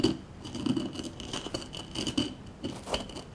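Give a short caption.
Metal spoon clinking against a ceramic plate.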